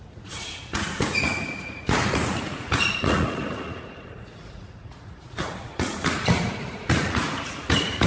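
Boxing sparring: irregular, sharp, echoing thuds of gloved punches landing and quick footwork on a hardwood court floor, starting about half a second in. Several short, high-pitched sneaker squeaks on the floor are mixed in.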